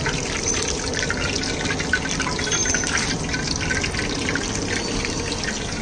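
Besan-battered green chillies sizzling in a kadai of hot oil, a steady dense crackle as they fry into bhajiya.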